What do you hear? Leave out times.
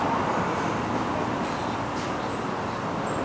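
Steady road traffic noise from vehicles running close by on the street.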